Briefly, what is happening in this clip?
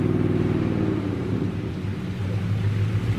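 Four-wheel-drive engine idling.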